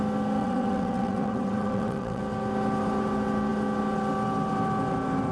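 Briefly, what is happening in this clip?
Machinery of the car ferry MV Queen of Cumberland, heard on its car deck as it pulls away from the dock: a loud, steady hum made of several tones.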